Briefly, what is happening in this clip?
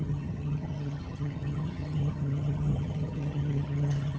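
Fishing boat's inboard engine running steadily under way, a constant low drone.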